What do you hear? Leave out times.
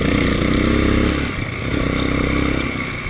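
Quad bike engine revving up and down over and over as the throttle is opened and eased, with brief knocks and rattles from the bike bouncing over a rough dirt track.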